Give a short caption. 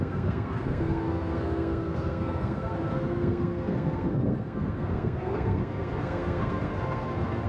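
Busy city street ambience: a steady wash of traffic and rail noise with passers-by's voices.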